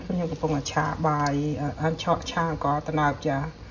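Speech: a woman talking continuously.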